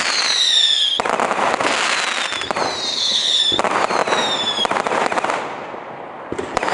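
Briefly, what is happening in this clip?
Black Mamba 604-shot, 0.6-inch fireworks cake firing in rapid volleys: a dense run of launch pops and crackling bursts, with repeated clusters of falling whistles.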